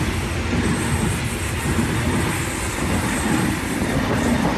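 Sydney Trains Oscar (H-set) electric multiple unit passing close by, a steady loud noise of its wheels running on the rails.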